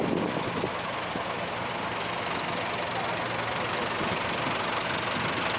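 Massey Ferguson tractor's diesel engine running steadily at low speed as the tractor drives slowly closer.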